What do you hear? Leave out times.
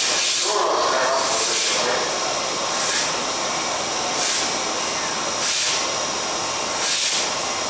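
Keikyu 600 series electric train at a station platform.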